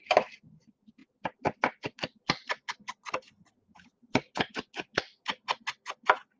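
Ink pad dabbed and swiped along the edges of cardstock pieces to distress them: one longer scuff, then a quick run of short taps and scuffs, about four or five a second.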